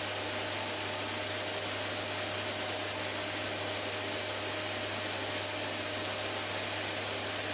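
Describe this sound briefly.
Electrolux vacuum cleaner's motor running steadily: an even rushing noise with a faint constant whine.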